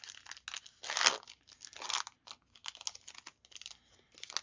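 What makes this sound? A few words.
card pack wrapper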